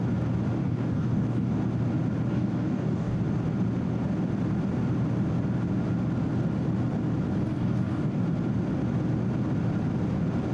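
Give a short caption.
Steady in-flight cabin noise of a Boeing 767-300 airliner, heard from a window seat over the wing: an even low rumble of jet engines and rushing air, with a faint steady whine above it.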